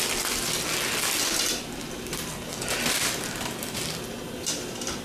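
Clear plastic bag crinkling and rustling as a small toy slot car is pulled out of it. A steady rustle comes first, then a few separate sharp crinkles.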